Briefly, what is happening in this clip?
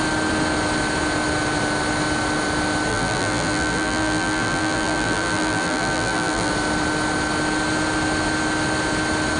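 Bixler 2 RC plane's brushless electric motor (NTM 35-30A 1400kv) and 9x6 propeller whining in flight, heard on board over rushing air.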